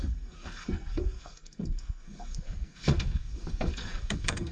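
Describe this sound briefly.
Knocks, clicks and rattles of a landing net and fishing gear handled against a boat's rail and deck as a fish is netted.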